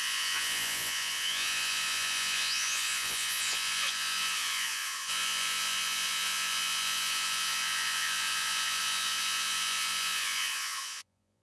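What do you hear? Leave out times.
High-pitched whine and hiss of an electric machine tool running at speed.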